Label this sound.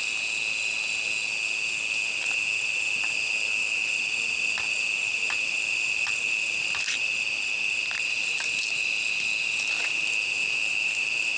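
insects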